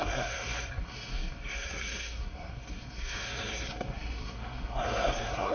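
Hard breathing from exertion through a firefighter's breathing-apparatus mask, each breath a hiss about every second and a half. A muffled voice is heard near the start and again near the end.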